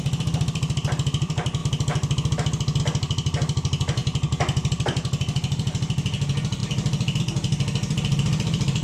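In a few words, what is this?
motorcycle engine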